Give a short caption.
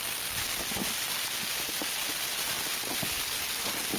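Heavy snowfall.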